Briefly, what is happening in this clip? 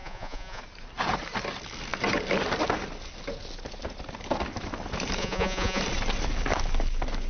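Knolly Delirium mountain bike riding down a dirt forest trail: knobby tyres crunching and rattling over dirt, roots and debris. The sound changes abruptly several times.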